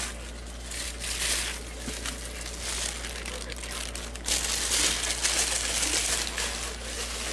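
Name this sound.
plastic bag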